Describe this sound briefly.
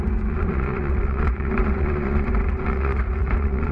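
Motorcycle engine running at speed under a heavy, constant wind rumble on the onboard microphone. The engine pitch rises and falls with the throttle, with a few sudden drops like gear changes.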